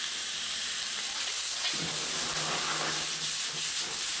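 Beef, onion and tomato sizzling in a wok over a high gas flame as they are stir-fried. About two seconds in, a lower rush joins the hiss as the burner's flame flares up into the pan.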